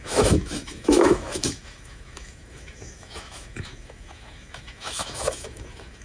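Sheets of craft paper rustling as they are handled and turned over, in three short spells with a sharp click between the first two.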